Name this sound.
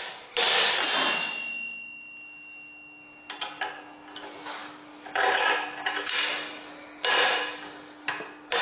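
hammer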